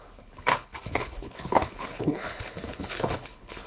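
Cardboard box flaps being folded open and crumpled brown kraft packing paper rustling under the hands, in irregular crackles and scrapes, the loudest about a second and one and a half seconds in.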